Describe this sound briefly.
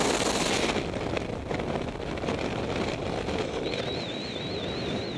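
Freefall wind rushing over a skydiver's camera microphone, a loud, steady roar.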